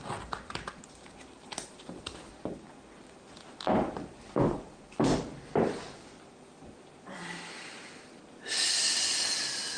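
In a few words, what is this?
footsteps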